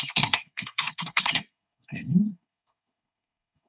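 Computer keyboard typing: a quick run of about nine keystrokes as a password is entered. A short murmur of voice follows a little past one and a half seconds in.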